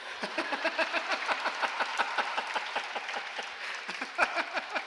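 Audience clapping in a dense, steady run, mixed with hearty laughter from the speaker at the microphone.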